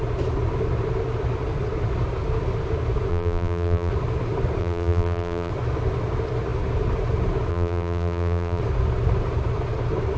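Gas stove burner running under a kadhai of simmering sugar syrup: a steady low rumble with a faint constant hum.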